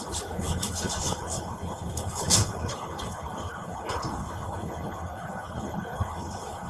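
Kitchen knife cutting a piece of pumpkin on a wooden cutting board: a run of small clicks and scrapes, with a sharper knock about two and a half seconds in, over a low steady hum.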